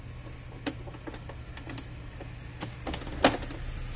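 Scattered small plastic clicks and knocks as a USB cable's plug is pushed into the USB port of an Epson EcoTank L495 printer and the cable is handled, with the loudest click about three and a half seconds in.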